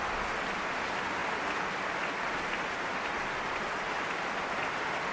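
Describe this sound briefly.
Concert audience applauding steadily.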